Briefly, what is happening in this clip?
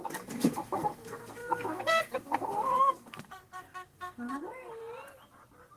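Chickens clucking and calling in quick succession.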